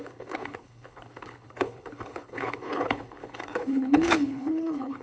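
Scissors snipping the thin plastic ties that hold a toy shark in its cardboard box, with clicks and rustling from the packaging. A short hummed voice about four seconds in.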